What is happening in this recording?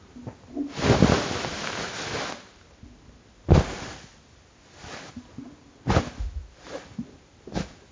bed sheets moving hitting scratching
Some sounds of bed sheets recorded with a Roland R-26.